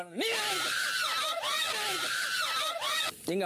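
A person screaming in a high, sustained voice for about three seconds, the pitch wavering, between short bits of speech.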